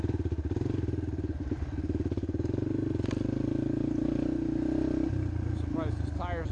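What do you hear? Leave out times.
Yamaha TTR230 trail bike's air-cooled single-cylinder four-stroke engine running under load, its revs rising and falling continuously as the bike is ridden.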